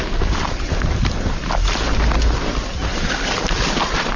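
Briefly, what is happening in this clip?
Footsteps crunching steadily along a dry sandy, grassy path.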